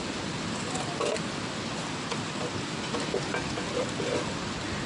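Knife working garlic cloves on a cutting board: two sharp knocks about a second in, then a few light taps, over a steady hiss.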